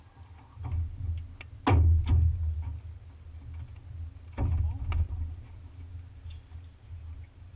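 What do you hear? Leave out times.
Wind rumbling on the microphone in an open metal boat, broken by sharp knocks against the boat.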